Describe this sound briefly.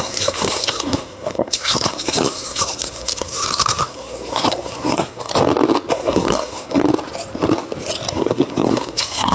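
Freezer frost being bitten and chewed, close-miked: a steady run of rapid, crisp crunches from the mouth.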